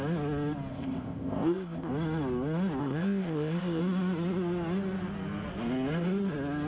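Dirt bike engine under riding load, the revs rising and falling again and again as the throttle is worked over rollers, then holding steady for a stretch before climbing again near the end.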